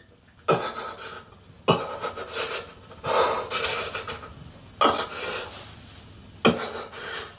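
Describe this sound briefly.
A man choking and wheezing.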